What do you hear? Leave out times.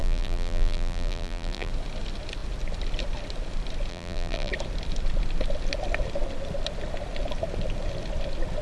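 Underwater water sound picked up by a GoPro camera in its waterproof housing while snorkeling.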